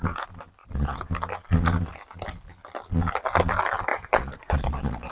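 Wind gusting against the phone's microphone, giving an irregular, uneven low rumble that comes and goes in short bursts.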